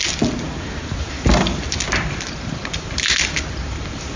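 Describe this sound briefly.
Ragdoll kitten pawing and biting at a wand toy in a plastic cat bed: scattered short scratchy rustles and scrapes in small clusters.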